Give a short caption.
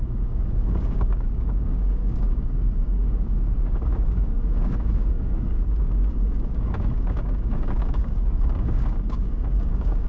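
Toyota VX 4x4 driving off-road over sandy desert tracks: a steady low rumble of engine and tyres, broken by frequent short knocks and rattles.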